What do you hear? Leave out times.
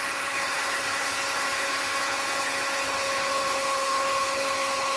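Jaipan 1200-watt mixer grinder's motor running at full speed, a loud steady whine, grinding cumin seeds to a finer powder in its small stainless dry-grinding jar.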